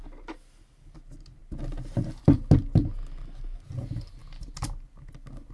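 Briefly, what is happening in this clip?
Hands handling an Olympus OM-D E-M10 camera body: rubbing and light tapping on its plastic and rubber.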